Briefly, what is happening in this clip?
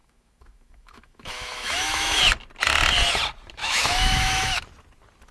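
Cordless drill boring out a pilot hole in the LR4's center console panel with a 3/8-inch bit.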